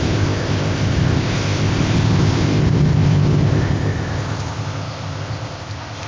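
An engine running with a steady low hum, fading away from about four seconds in.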